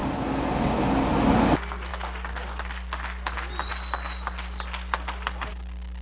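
A rising hiss-like noise that cuts off suddenly about one and a half seconds in, followed by a steady electrical hum from a church sound system with scattered faint clicks. The hum comes before the system is fully powered up.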